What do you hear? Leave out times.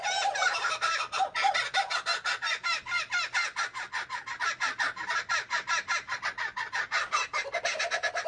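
Laughing kookaburra calling: long, loud runs of rapid, repeated chuckling notes.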